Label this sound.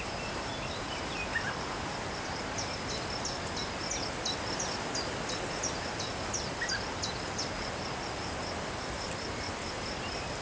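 insect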